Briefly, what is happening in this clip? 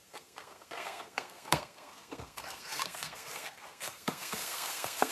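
A cardboard box being opened by hand: its flaps scrape and knock as they are pulled open, with a few sharp knocks.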